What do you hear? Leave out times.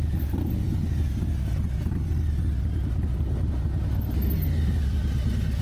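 Harley-Davidson Low Rider ST's Milwaukee-Eight 117 V-twin running loud through a Bassani exhaust as the bike rides up at low speed and comes to a stop. The deep, steady engine note starts suddenly a moment in.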